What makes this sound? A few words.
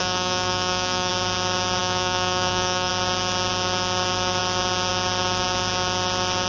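mains hum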